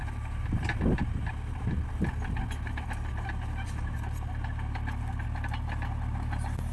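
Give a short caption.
Tata Hitachi Zaxis 33U mini excavator's diesel engine running steadily under load while it pushes and levels soil with its dozer blade.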